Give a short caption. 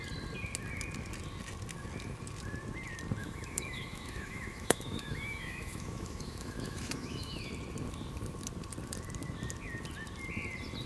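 Small songbirds chirping and singing over the low crackle of an open wood campfire.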